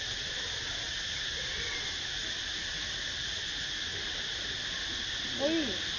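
Steady drone of insects (crickets or cicadas) in a forest, holding an even high pitch throughout. About five seconds in, a single short call rises and falls once.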